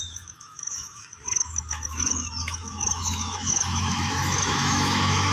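Insects chirping in a steady, evenly pulsing high trill. From about halfway through, a motor vehicle on the road approaches, growing steadily louder until it is the loudest sound.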